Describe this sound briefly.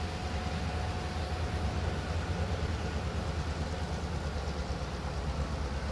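Distant EMD GP38-2 diesel-electric locomotive running as it approaches: a steady low engine rumble and hum.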